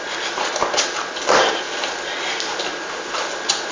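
Dough being kneaded by hand in a terracotta bowl: faint rubbing, with a few soft knocks as the dough is pressed against the bowl. The firmest knock comes about one and a half seconds in.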